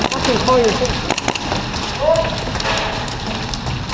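Airsoft gunfire in an indoor arena: three sharp snaps of shots or BB hits in the first second and a half, over a steady crackle of more distant shooting, with short shouts.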